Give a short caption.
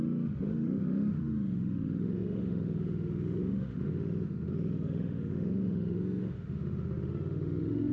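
Can-Am Renegade XMR 1000's V-twin engine through an RJWC dual exhaust, revving up and down over and over with the throttle as the ATV pushes through flood water on the trail, water splashing around it.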